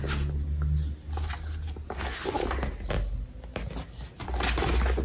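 Soft paper rustling and handling clicks as a book and a paper card are turned over by hand, louder for a moment near the end, over a faint steady low hum.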